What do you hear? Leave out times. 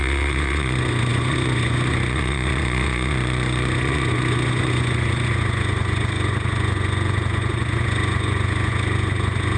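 RC Cub model airplane's engine running, heard from inside the model's cabin.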